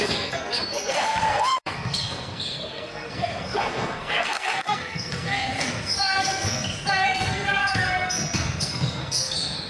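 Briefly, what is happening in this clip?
Gym sound of a youth basketball game: a basketball bouncing on the hardwood, with players and spectators shouting indistinctly, all echoing in the hall.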